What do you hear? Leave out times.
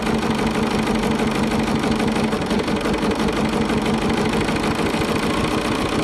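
Bernina 790 sewing machine stitching steadily at medium speed while free-motion quilting small pebble circles.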